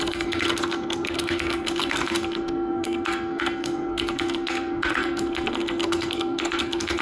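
Typing on the built-in keyboard of a Dolch PAC 60 486 luggable computer: keys clicking in quick bursts with short pauses, over a steady hum.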